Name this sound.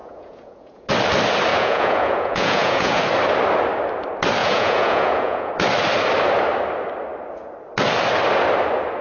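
pistol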